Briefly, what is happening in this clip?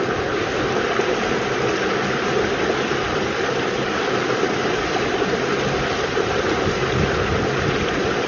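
Water spilling over a small concrete weir into a canal: a steady rushing splash.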